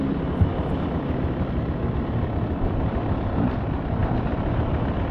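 Beta 300 two-stroke dirt bike engine running steadily on a trail, a rough continuous noise. A single short knock about half a second in.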